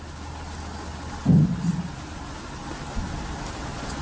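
Steady hiss of background noise, with a brief low thump about one and a half seconds in.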